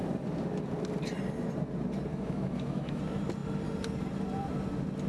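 Airbus A320-211 cabin noise during taxi, heard from a seat over the wing: its CFM56 engines near idle give a steady drone with a low rumble, holding an even pitch.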